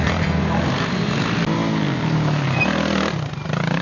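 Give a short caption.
Sport quad engines revving hard as racing ATVs pass one after another, the pitch rising and falling with the throttle.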